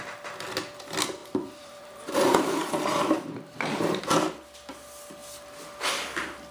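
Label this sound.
rubbing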